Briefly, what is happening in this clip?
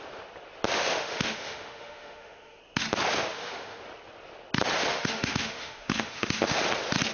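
A Pyro Demon 'Exit Strategy' 500-gram, 34-shot fan cake firing.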